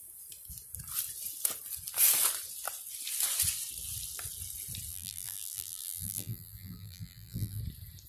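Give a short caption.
Food frying in an aluminium pan over a wood fire: a sizzling hiss with a utensil stirring and scraping against the metal.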